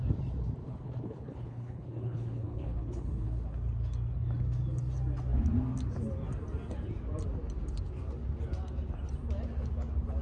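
People talking nearby, unclear words, over a steady low hum.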